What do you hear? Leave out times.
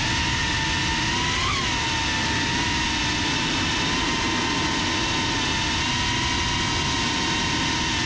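FPV quadcopter's motors and propellers whining steadily, recorded by the GoPro mounted on the drone, over a constant rush of wind and prop wash.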